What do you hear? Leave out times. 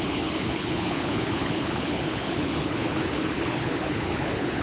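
Waterfall and mountain stream rushing over rocks: a steady, loud rush of water.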